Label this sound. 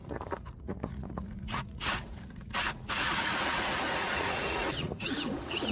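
ice auger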